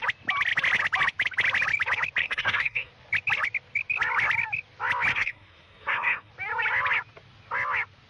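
Quail calling: a fast, stuttering run of notes for about three seconds, then short calls repeated about once a second.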